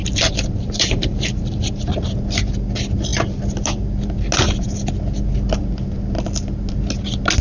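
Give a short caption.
Cardboard product box being opened and handled: an irregular string of sharp taps and clicks, with stretches of rustling and scraping of cardboard and packing, over a steady low hum.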